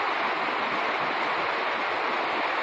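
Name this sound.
rain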